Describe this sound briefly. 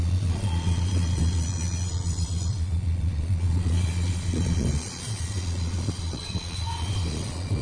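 CSX double-stack intermodal well cars rolling past.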